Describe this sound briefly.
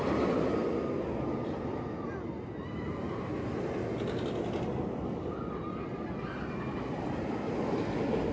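B&M floorless roller coaster train running along its steel track.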